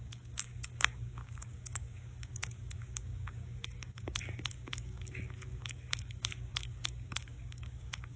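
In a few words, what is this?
kitten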